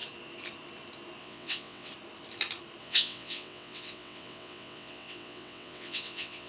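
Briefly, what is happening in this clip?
Light, irregular clicks and taps of 3D-printed plastic printer parts and metal hardware being handled and fitted together, with a few louder taps, over a faint steady hum.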